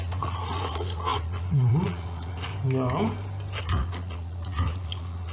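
A person chewing a mouthful of fresh salad (lettuce and cucumber), with a short hummed 'mm' about one and a half seconds in and two sharp clicks near the end.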